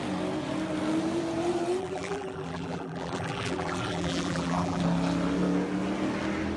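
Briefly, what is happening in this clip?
Super truck race engines lapping a short oval track, the engine note rising and falling over and over as the trucks come through the turns and pass by.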